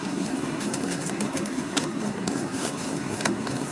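Origami paper rustling and crinkling in the hands as it is folded, with a few short crackles over a steady low background hum.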